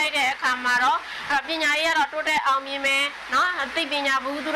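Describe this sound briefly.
A woman speaking Burmese in a continuous monologue, with no pauses.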